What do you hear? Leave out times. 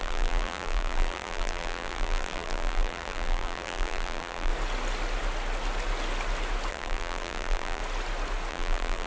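Waterfall and shallow river rapids rushing over rocks, a steady even roar of water. Underneath runs a loud, deep, steady hum, the 7.83 Hz tone added to the track.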